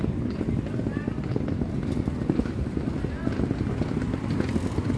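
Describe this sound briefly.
Street traffic: a steady low rumble of engines and tyres from passing cars, vans, pickup trucks and motor scooters, with faint voices now and then.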